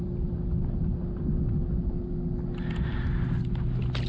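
Wind rumbling on the microphone, with a faint steady hum underneath and a brief hiss a little before the end.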